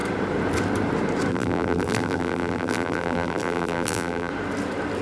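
Scissors snipping through a thin clear plastic bag: several short, sharp snips spread over a few seconds.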